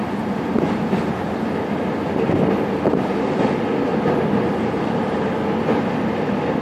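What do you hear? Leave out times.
Steady low rumble and hum of a ro-ro cargo ship's engines and propulsion as it manoeuvres close alongside a quay.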